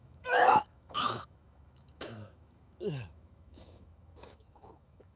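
A man retching and coughing over a bowl: two loud heaves about half a second in, a third shorter one, then a heave with a falling groan, followed by several fainter coughs.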